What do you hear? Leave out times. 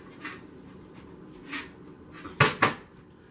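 Metal cookware being handled: a few clunks and knocks of a pressure canner and a stockpot and its lid.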